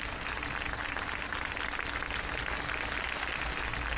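Fast, uneven run of soft ticks from a computer mouse's scroll wheel being turned over a faint steady hum.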